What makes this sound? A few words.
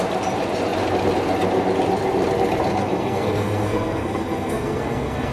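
tram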